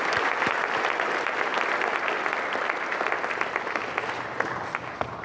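Audience applauding, many people clapping at once; the clapping thins out and dies away near the end.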